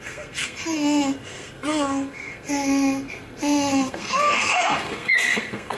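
A baby babbling: four drawn-out 'ah' sounds about a second apart, then a couple of higher squeals about four and a half seconds in.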